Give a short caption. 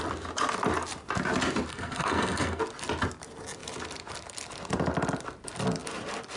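Thin packaging wrap rustling and being pulled off a coiled USB cable, in irregular handling bursts with a few sharp clicks.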